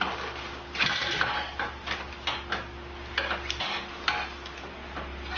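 Metal skid plate under a Jeep Grand Cherokee clanking and rattling against the underbody as its last loose bolts are worked free and it is pulled down, making irregular knocks and clinks.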